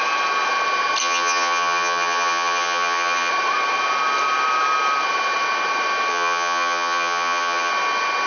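A few light clicks of small metal parts being handled at the front of a bicycle frame, the clearest about a second in, over a steady hiss with faint thin high whines.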